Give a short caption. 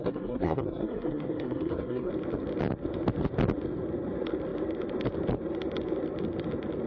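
Steady rush of wind over the microphone and tyre hum on asphalt from a road bike riding at about 44 km/h, with an occasional sharp knock.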